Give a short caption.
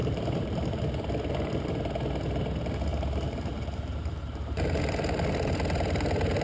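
Titan TM25V milling machine running, its 9 mm two-flute slot end mill cutting a step into a bright mild steel bar: a steady motor and spindle hum under the rasp of the cut.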